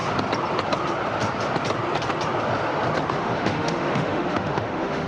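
Passenger carriages of a 10.25-inch gauge miniature railway rolling past, a steady rumble with frequent sharp clicks from the wheels on the rails.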